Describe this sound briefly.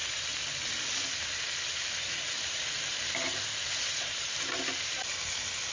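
Marinated chicken pieces sizzling on a hot double-sided grill pan.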